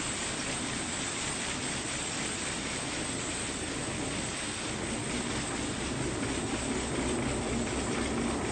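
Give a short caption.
Ashok Leyland 370 diesel engine running steadily with an even, rapid clatter, just restarted after its fuel-supply fault was fixed with a new filter and the air bled from the lines.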